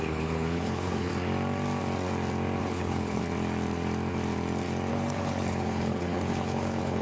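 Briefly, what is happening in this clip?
Tanaka brush cutter's small petrol engine running steadily at high speed, its pitch wavering and dipping briefly a couple of times.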